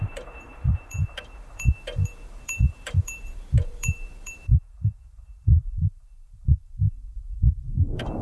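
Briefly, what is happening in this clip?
Sound-design heartbeat.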